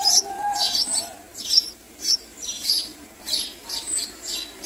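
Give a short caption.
Bulbul nestlings begging for food.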